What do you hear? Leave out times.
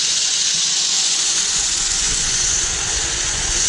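Steady rushing noise as the sky cycle rolls along its overhead cable, with wind buffeting the action camera's microphone in uneven low rumbles.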